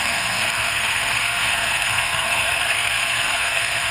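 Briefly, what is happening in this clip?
Onboard sound of a Suzuki DR800 motorcycle on the move: steady wind rush over the camera microphone with the big single-cylinder engine running underneath at an even pace.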